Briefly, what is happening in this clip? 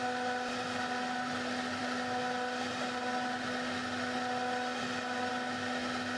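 4-axis CNC router spindle running at a steady speed with a constant whine, its bit carving a wooden car model with a hiss of cutting.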